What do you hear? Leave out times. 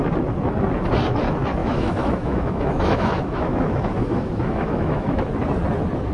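Wind buffeting the microphone of a camera on a moving vehicle: a steady low rumble, with brief hissy gusts a few times.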